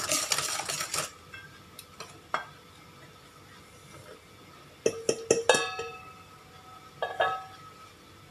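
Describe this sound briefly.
Wire whisk beating pancake batter in a stainless steel bowl: rapid scraping and rattling against the metal in two long stretches with a short pause between.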